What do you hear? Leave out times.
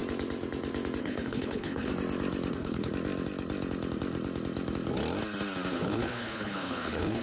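Echo two-stroke string trimmer engine running after a cold start with the choke off.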